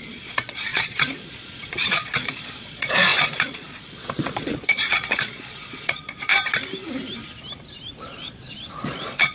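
Tire pump being worked to inflate a small tractor tire whose bead is pulled toward the rim by a tightened string, so that the bead seats. Each stroke gives a metallic clack and a short hiss, repeating about every second and a half.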